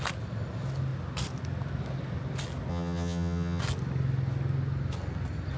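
Street traffic: a steady low vehicle engine hum, with a sharp light tap about once a second.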